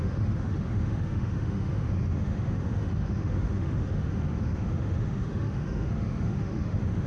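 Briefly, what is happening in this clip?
Steady low rumble and rush of air inside the cabin of a Boeing 787-9 airliner in flight, with a faint steady hum above it.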